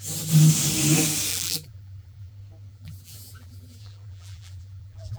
Sound effects > Other
Tube Whirl
The weird sound you get when you spin a tube around. It's freaky! Sorry for the heavy breathing, it was a hot day. Recorded on a smart phone with the microphone at one end of the tube and the other end of the tube being whipped around in the stale, hot air of a stifling bedroom. Whirling tube. Yeah, no silly description this time, I'm just, I'm burning alive right now.